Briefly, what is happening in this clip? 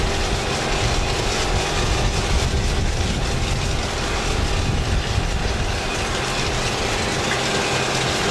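Car wash pressure-washer pump running steadily with a constant hum, with water spraying from a hose onto a minivan's body.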